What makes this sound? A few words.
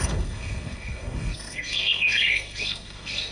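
bird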